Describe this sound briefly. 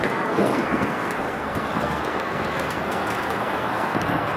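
Diesel refuse truck driving away.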